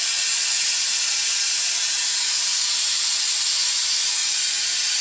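Compressed air hissing steadily through the venturi vacuum generator of a coolant vacuum-refill tool, pulling the engine's cooling system down to about −23 inHg of vacuum. The hiss cuts off suddenly at the end as the vacuum is trapped in the system.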